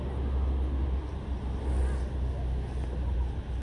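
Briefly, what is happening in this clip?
Outdoor city ambience dominated by a steady low rumble, with a faint hiss of background noise.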